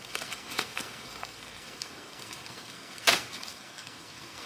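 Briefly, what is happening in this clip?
Large palm fronds rustling and crackling as they are handled and laid on a thatched roof, with a handful of sharp knocks and cracks scattered through, over a steady outdoor hiss.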